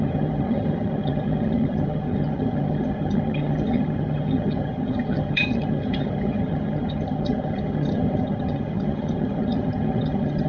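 A cat licks wet food off a spoon, making faint wet ticks. A spoon gives a single ringing clink against the bowl about five seconds in. A steady low hum runs underneath.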